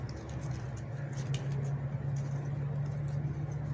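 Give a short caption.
Soft rustling and light scratching of coconut palm leaf strips being twisted and woven by hand, over a steady low hum.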